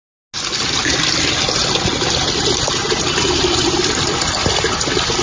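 Steady, even rushing noise, like trickling water, coming in about half a second in after a moment of silence, with a few faint ticks.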